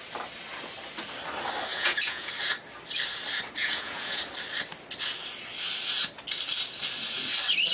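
Dental surgical suction hissing at the mouth, cutting out abruptly several times as the tip is blocked or lifted, with a few light instrument clicks.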